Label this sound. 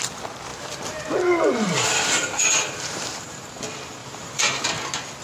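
cow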